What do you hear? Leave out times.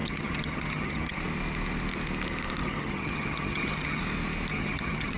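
Honda CRF250X single-cylinder four-stroke dirt bike engine running at a steady cruising speed, heard from the rider's own bike, with scattered sharp clicks over it.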